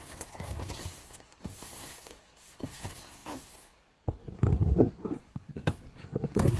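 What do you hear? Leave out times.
Crumpled paper balls rustling and tumbling inside a cardboard box, with a cat's paws scraping and batting at the cardboard.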